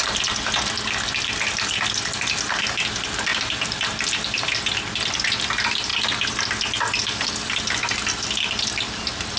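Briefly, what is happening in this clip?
Samosas deep-frying in hot oil in a pan.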